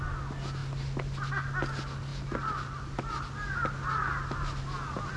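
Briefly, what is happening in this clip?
Crows cawing repeatedly in the trees.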